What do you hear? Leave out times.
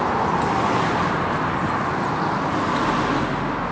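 Road traffic noise.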